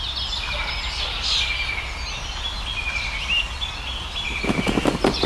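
Small birds chirping and twittering in quick short calls, with a fast run of clicks about four and a half seconds in.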